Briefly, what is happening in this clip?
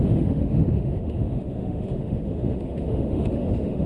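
Wind buffeting a helmet-mounted action camera's microphone, mixed with the rumble of a downhill mountain bike's knobby tyres rolling over a dirt track. The rumble runs continuously.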